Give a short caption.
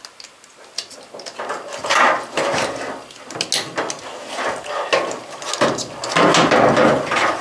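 Plastic wire-harness connectors being plugged into a washer's control board, with irregular clicks, rattles and rustling of the wires as they are handled.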